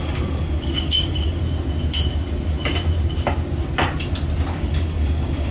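A few light, scattered clicks and taps of wires, wire nuts and a plastic receiver module being handled and pushed up into a ceiling fan canopy, over a steady low hum.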